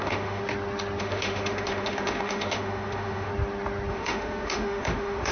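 A plastic spoon stirring thick foam slime in a clear plastic bowl, clicking and tapping against the bowl in an irregular run of sharp clicks. A steady low hum runs underneath.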